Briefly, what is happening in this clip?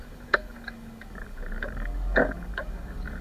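A bus heard from the driver's cab while driving: its engine and the road give a steady low rumble.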